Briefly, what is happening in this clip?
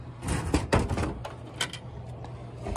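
Plastic clunks and rattling at a Pepsi vending machine's delivery bin as a Diet Pepsi bottle is dispensed and taken out.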